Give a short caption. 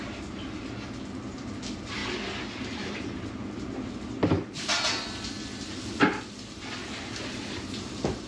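Scattered clanks and knocks, a handful of separate strikes, over a steady background hum.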